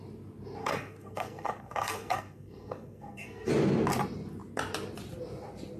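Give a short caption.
Mango cubes being placed by hand into glass tumblers: scattered light clicks and taps of fruit and fingers against the glass.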